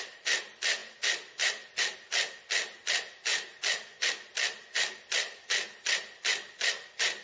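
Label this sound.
metronome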